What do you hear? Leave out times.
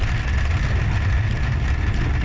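Steady wind and rolling noise of a trike riding along a paved path, picked up by the camera's microphone: an even rush heaviest in the low end, with a thin steady high tone running through it.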